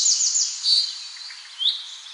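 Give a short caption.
Songbirds singing continuously: overlapping chirps, short whistles and rapid high trills.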